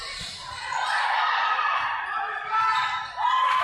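Players and spectators shouting in an echoing gymnasium during a volleyball rally, with the thuds of the ball being played. One voice rises into a shout near the end.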